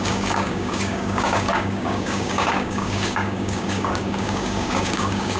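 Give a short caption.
Motorised hidden-mouse cat toy running: a steady low hum with scattered light clicks and taps as its wand sweeps round under the nylon skirt.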